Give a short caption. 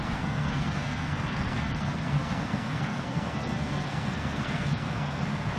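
New Holland CR1090 combine harvester working in standing crop, its big six-cylinder diesel and the threshing machinery running under load as one steady drone.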